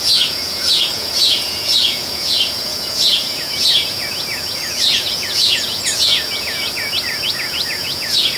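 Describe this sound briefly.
Woodland ambience: a steady high-pitched insect drone.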